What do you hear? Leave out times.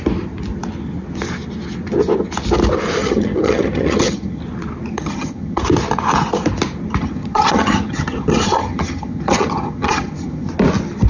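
Cardboard packaging of a camera box being handled and opened: scraping and sliding of card, with scattered taps and knocks as the box and its inserts are set down and unfolded.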